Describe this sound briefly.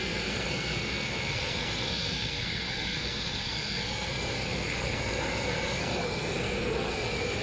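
Abrasive grit-blasting nozzle running continuously: a loud, steady hiss of compressed air and grit striking steel, stripping rust and paint. Its tone shifts now and then.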